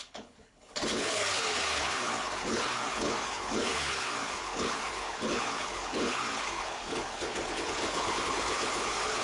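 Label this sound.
motorcycle engine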